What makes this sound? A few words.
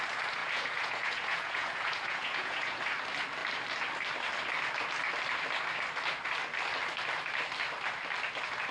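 audience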